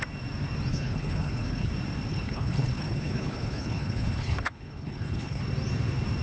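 Steady low rumble of outdoor background noise, with a faint, steady high-pitched whine over it. Two sharp clicks come, about half a second in and about four and a half seconds in.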